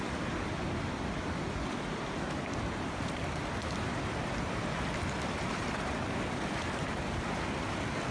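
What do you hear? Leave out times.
Fast-flowing mountain river rushing over rocks, a steady noise of water. A few faint clicks, footsteps on the river pebbles, come through it.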